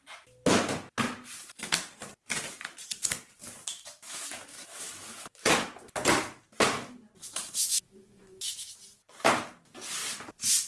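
Cardboard shoebox being handled and opened, with tissue paper rustling as it is folded back from the sneaker inside: a string of brief, sharp scrapes and rustles.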